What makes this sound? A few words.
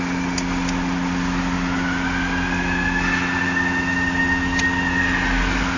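hooter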